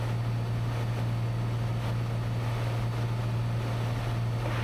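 Cessna 182's engine and propeller droning steadily in level cruise, heard from inside the cabin: one strong, even low hum with a rushing hiss above it.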